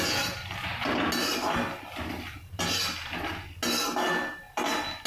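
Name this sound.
spoon in pan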